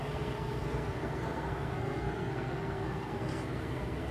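Steady low hum of an idling engine, holding an even pitch with a few constant tones.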